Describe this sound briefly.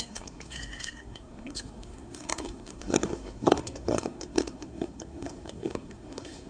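Close-miked chewing of dried salted fish.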